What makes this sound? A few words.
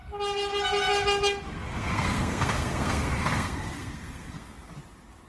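train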